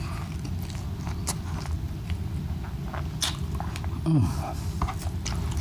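Close-up chewing of a mouthful of food, with soft wet mouth clicks and smacks. About three-quarters of the way in comes a short hum of the voice, falling in pitch.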